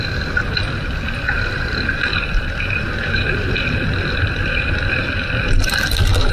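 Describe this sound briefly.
Ride noise from a moving bicycle: scattered clicks, knocks and rattles over bumps, with a few louder low rumbling stretches and a steady whine throughout.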